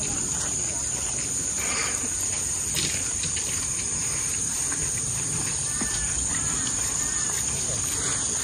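Insects buzzing in a steady, high-pitched drone over a low outdoor murmur.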